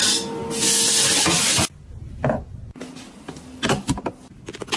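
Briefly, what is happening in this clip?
Bristles of a soap-dispensing dish brush scrubbing a frying pan.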